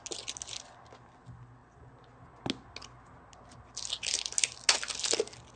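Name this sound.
card pack wrapper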